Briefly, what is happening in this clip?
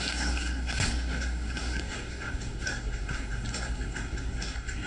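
Side cutters snipping at nylon-coated stainless steel wire.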